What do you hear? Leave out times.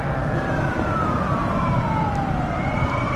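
Fire engine sirens on a code-3 response.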